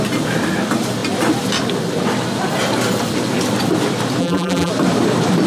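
Restaurant kitchen bustle: a steady background noise with scattered clinks and knocks of dishes and utensils.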